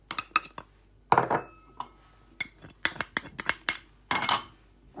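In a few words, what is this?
spoon and bowl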